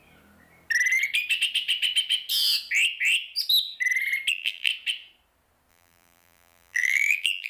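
Orange-headed thrush singing a loud run of quick, sharp whistled notes for about four seconds. After a pause, a shorter burst comes near the end.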